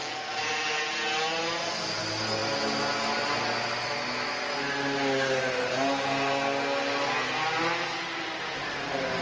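Several pocketbikes' small two-stroke engines buzzing round the track, overlapping, their pitch rising and falling as they accelerate and slow for corners, inside a large hall.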